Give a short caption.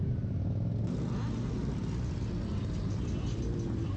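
Motorcycle engines idling together, a steady low rumble from a crowd of sport bikes.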